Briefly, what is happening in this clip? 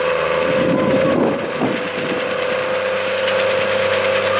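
New Holland T7060 tractor's six-cylinder diesel engine working under load as it pulls a slurry tanker and soil injector across the field, growing steadily louder as it comes closer. A steady whine runs over the engine note.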